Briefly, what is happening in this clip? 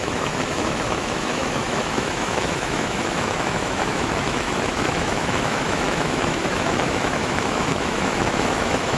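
Heavy rain falling steadily, a dense even hiss of downpour.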